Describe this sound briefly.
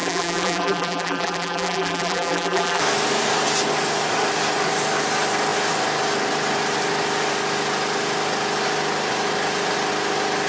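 A pressure washer's small engine running steadily.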